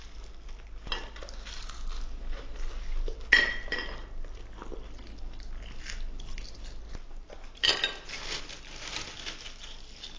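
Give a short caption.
Cutlery and plates clinking and knocking at the table during a meal, in scattered short strikes.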